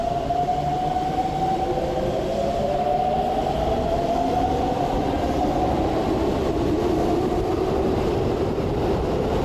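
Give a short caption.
Subway trains pulling out of an underground station.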